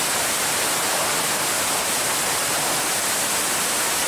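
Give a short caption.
E-2 Hawkeye's twin turboprop engines running steadily, propellers turning.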